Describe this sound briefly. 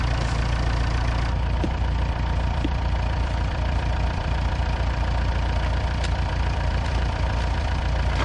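Old diesel tractor engine idling steadily while it warms up, just after being restarted from running out of fuel.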